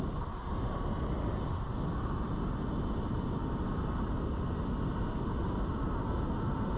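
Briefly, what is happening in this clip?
Talaria Sting electric dirt bike being ridden.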